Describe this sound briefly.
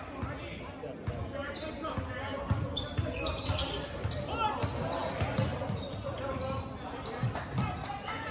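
A basketball dribbling on a hardwood gym floor during play, with players and spectators calling out indistinctly, echoing in a large gym.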